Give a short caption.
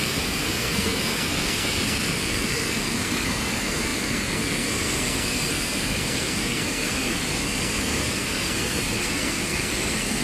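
Steady rush of a fast-flowing river running over shallow riffles, a constant noise without breaks.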